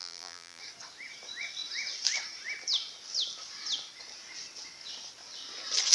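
A songbird singing a phrase of five quick rising whistled notes, then three falling ones, over a steady high hiss of insects. A brief rustle comes near the end.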